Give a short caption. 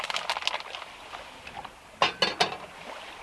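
Plastic food packaging rustling and crinkling by hand, with many small clicks and knocks as items are set down on a wooden board.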